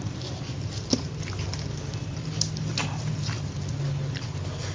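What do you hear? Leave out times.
Close-up eating sounds: chewing, with scattered sharp mouth clicks and crunches, over a steady low hum.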